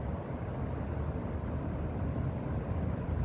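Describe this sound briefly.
River water rushing over a low weir and through the rapids below it.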